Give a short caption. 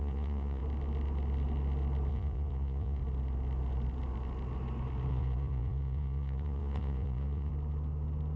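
Honda Civic Type R EP3's K20A 2.0-litre four-cylinder engine heard from inside the cabin under steady cruising, with tyre and road noise.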